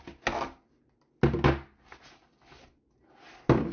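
Airsoft AK magazines being pulled out of a nylon placard's mag pouches and set down on a tabletop: a handful of separate knocks and thunks, the loudest about one and a half seconds in and just before the end.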